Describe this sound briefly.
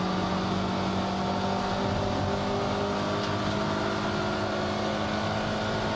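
Toyota MR2 Roadster's 1.8-litre four-cylinder engine running hard at racing speed, heard from inside the cabin over wind and road noise.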